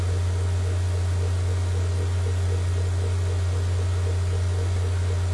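Steady low electrical hum from a poor-quality microphone, with a fainter higher tone above it.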